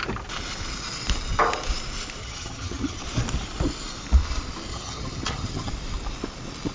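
Wood-pellet fire burning in a pizza oven: a steady hiss with scattered small crackles, and a low knock about four seconds in.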